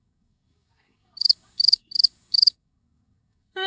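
Cricket chirping: four short, high chirps in quick succession, about one and a half seconds in. A woman starts speaking just before the end.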